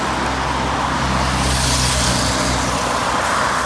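A Volkswagen race convoy car passing close by: engine hum and tyre noise swell to a peak about two seconds in, then fade as it drives off.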